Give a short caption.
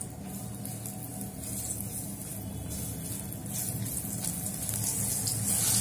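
A dried Kashmiri red chilli sizzling in a little hot oil in a black metal kadai, with a steel slotted ladle stirring and scraping now and then.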